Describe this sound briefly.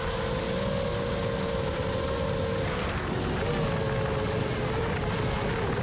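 FPV freestyle quadcopter's motors and propellers whining steadily over a rushing noise.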